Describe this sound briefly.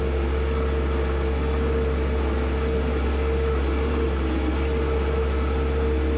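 Becker bedding spreader running behind its tractor, blowing wood shavings mixed with lime out of its chute: a loud, steady machine drone with a deep rumble and a steady whine.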